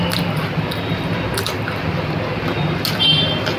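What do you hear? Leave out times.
Close-up eating sounds: a person chewing flatbread, with about ten short, sharp mouth clicks and smacks scattered through, and the soft sound of bread being torn and used to scoop food.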